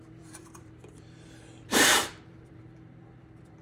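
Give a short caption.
Five short, sharp puffs of air over a steady low hum.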